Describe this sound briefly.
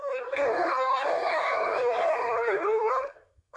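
Two Alaskan malamutes howling together, their wavering pitches overlapping, in three long bouts broken by two short pauses.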